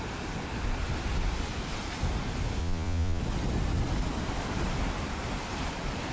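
Stormy sea, waves breaking on a beach in a steady rush of surf, with strong wind rumbling on the microphone.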